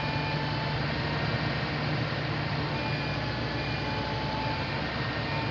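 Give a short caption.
International DT466 inline-six diesel engine of a work truck running steadily.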